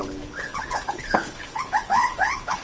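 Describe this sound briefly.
Young border collie puppies whimpering and squeaking.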